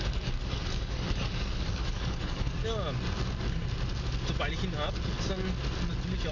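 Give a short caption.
Car driving on a wet road, heard from inside the cabin: a steady low engine and road rumble with tyre noise.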